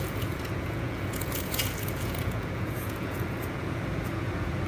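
Crisp, flaky crust of a freshly baked homemade puff-pastry chicken patty crackling as it is broken apart by hand. There are a few short crackles: the sharpest at the very start, more around one and a half seconds in and again around three seconds in. The crackle shows that the pastry has baked into crisp, separate layers.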